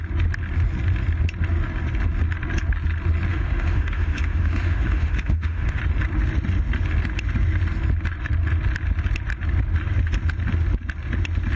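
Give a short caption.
Loud, steady wind rumble and ride vibration on the microphone of a seat-post-mounted GoPro Hero 2 on a moving bicycle, with many small knocks and rattles as the bike rolls over the walkway.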